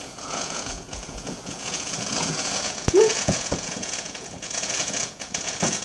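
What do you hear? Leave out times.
Distant fireworks crackling.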